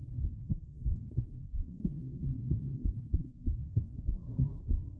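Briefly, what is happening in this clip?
A woman's own heartbeat heard through a Littmann acoustic stethoscope with a mic on it: fast, regular low thuds. There are a couple of brief rubbing knocks from the chestpiece.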